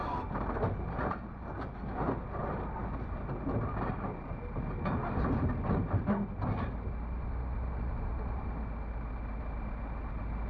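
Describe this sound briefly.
Komatsu PC300 hydraulic excavator's diesel engine running under load as the machine moves its boom and shifts on a steel trailer deck, with repeated clanks and knocks of steel tracks and the boom over a steady hum.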